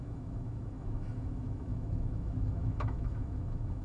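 A car driving, heard from inside the cabin: steady low engine and road rumble, a little louder after about a second. A brief high squeak comes about three seconds in.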